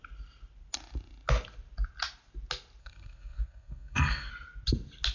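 Small plastic clicks and snaps from an Olympus mju II compact film camera as a CR123A battery is pushed into its compartment and the battery door is closed. There is a brief rustle of handling about four seconds in, followed by a few more clicks.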